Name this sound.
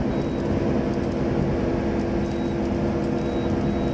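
CNC lathe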